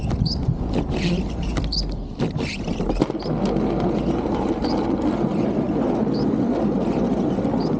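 1999 Chevy Suburban running steadily while it plows snow with its straight blade down, the engine heard from the roof, mixed with the rush of snow pushed along by the blade. Faint high chirps repeat about every half second to a second.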